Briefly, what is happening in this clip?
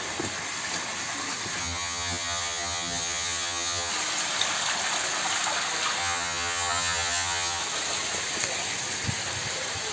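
Steady rush of water from the Sulaimaniyah spring, a high-flow spring, running through its stone channel.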